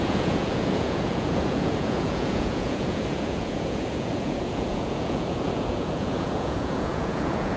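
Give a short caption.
Surf breaking on a sandy beach: a continuous wash of waves.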